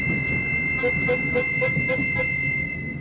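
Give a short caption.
Passenger train running with a steady low rumble and some wheel clatter.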